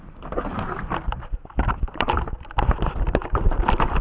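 Close handling noise: irregular rustling, clicks and knocks as items and packaging are moved about right next to the microphone.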